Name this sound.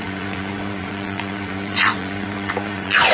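tape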